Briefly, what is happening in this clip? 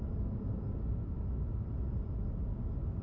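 Steady cabin hum inside an Embraer 190 airliner at the gate, with several held tones and a few faint clicks.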